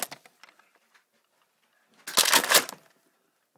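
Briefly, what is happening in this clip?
Nerf dart blasters firing.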